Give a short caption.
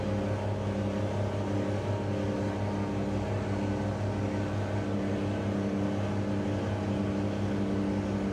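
New Holland T7060's 6.7-litre FPT six-cylinder diesel running steadily at full load, driving a PTO dynamometer. The engine holds an even pitch throughout.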